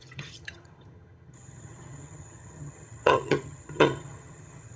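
A pan lid being set on a cooking pan, knocking against it three times in quick succession a little past three seconds in, over a faint steady hum.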